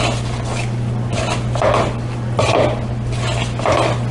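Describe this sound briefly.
Biscuit dough of flour and buttermilk being stirred in a mixing bowl.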